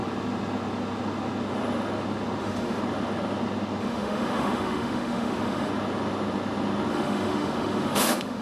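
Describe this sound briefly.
Metal lathe running while screw-cutting a BSP thread in a brass fitting: a steady motor and gear hum with the tool cutting. There are a few sharp knocks.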